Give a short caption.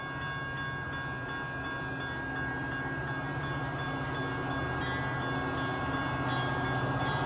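Railroad grade-crossing bell ringing steadily while a Metra diesel locomotive approaches.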